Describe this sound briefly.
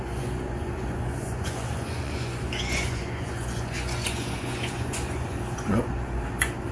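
A man chewing a mouthful of sushi: faint wet mouth sounds and small clicks over a steady room hum.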